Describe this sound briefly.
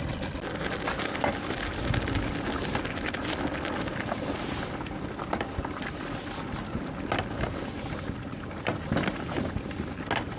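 Large aluminium pot of natural dye boiling hard with eri silk in it, giving a steady bubbling hiss. Scattered sharp clicks and knocks run through it.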